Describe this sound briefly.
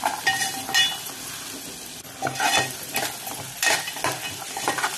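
A metal spoon stirring and scraping around an aluminium pot, clinking against its sides, over the steady sizzle of onions and dried mutton pieces frying in oil.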